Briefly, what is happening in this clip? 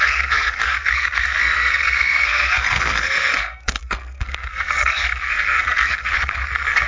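RC buggy driving, heard from a camera mounted on the car: a motor and drivetrain whine that rises and falls in pitch with the throttle, over a constant low rumble of vibration on the camera housing.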